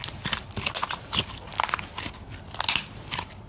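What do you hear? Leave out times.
Clear glue slime being squeezed and worked in the hands, giving an irregular run of sharp crackling pops and clicks.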